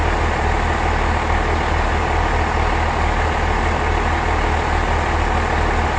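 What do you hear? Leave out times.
Diesel railway engine running at idle: a steady, deep, evenly pulsing drone that holds the same level throughout.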